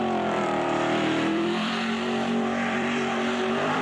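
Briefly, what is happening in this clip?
Supercharged V8 of a Holden Commodore revving hard through a burnout.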